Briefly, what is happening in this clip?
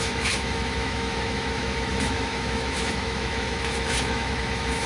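Foil Magic: The Gathering cards handled and flipped through one at a time, the cards sliding and flicking against each other in a few short, scattered ticks.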